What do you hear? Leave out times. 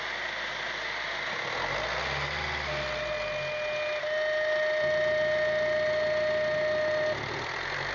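Turbocharged car engine running with the bonnet open, its speed rising and falling in two spells.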